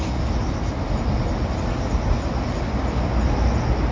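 Steady low rumbling background noise with a faint hiss above it, no distinct events.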